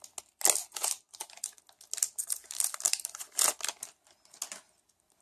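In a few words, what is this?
booster pack wrapper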